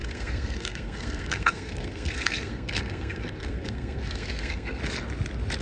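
A wet plastic bag of ammunition cartridges being handled: irregular crinkling and small clicks over a low, steady rumble.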